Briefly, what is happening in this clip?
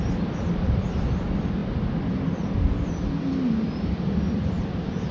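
Small birds chirping, a scatter of short high calls throughout, over a steady outdoor rush of noise.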